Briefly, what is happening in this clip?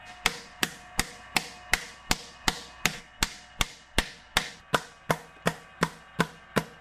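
Wooden paddle beating the clay wall of a large onggi jar.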